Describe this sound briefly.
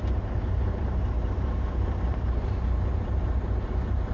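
Detroit heavy-duty diesel engine of a 2019 Freightliner Cascadia idling steadily, running for a parked aftertreatment regeneration.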